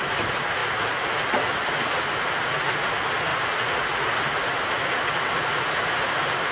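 Steady rushing noise that holds even throughout, with no rhythm or pitch.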